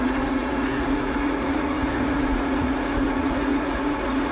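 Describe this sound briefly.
High-powered blender motor running as it purées cilantro, chili and lime juice into a chutney.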